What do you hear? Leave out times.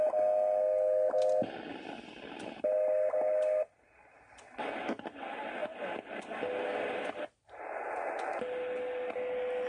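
HF ham radio receiver audio from an Icom IC-729 transceiver played through a Bluetooth speaker. Static hiss runs throughout, with steady whistling tones that come and go as the band is tuned.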